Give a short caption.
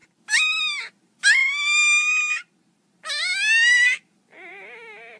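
Miniature pinscher puppy crying loudly.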